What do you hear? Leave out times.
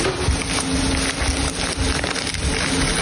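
Thin plastic shopping bags rustling and crinkling as groceries are rummaged through, with heavy rumble from handling close to the microphone. A faint steady hum sits underneath.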